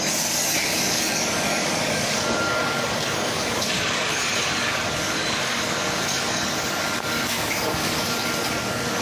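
Automatic facial-tissue bag packing machine running: a steady mechanical noise with a faint thin whine above it.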